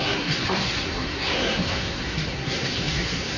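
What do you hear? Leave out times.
In-mould-labelling robot and injection-moulding machine running.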